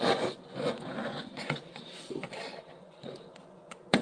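Small Lego model vehicle handled and turned on a plastic Lego baseplate: irregular rubbing and scraping of plastic, with one sharp click about four seconds in.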